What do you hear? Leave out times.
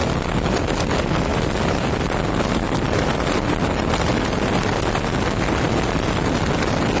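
Steady, loud rushing noise inside a moving car's cabin: wind and road noise.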